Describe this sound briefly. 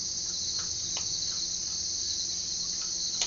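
A steady night chorus of crickets chirping. Scattered small clicks and crunches come from an opossum eating dry food. A faint low hum runs underneath.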